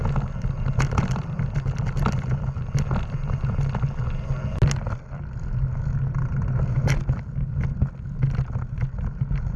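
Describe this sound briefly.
Mountain bike riding heard from a bike-mounted action camera: a steady low rumble of wind buffeting the microphone and tyres rolling on a dirt path, with frequent sharp clicks and rattles as the bike goes over bumps.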